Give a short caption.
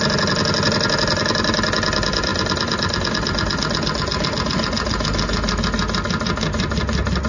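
Small model steam engine running down on its boiler's remaining steam after the hydrogen burner is shut off.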